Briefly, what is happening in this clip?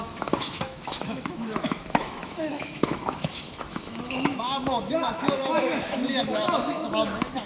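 Tennis balls struck by rackets and bouncing on a hard court, a scattered run of sharp knocks during a doubles rally.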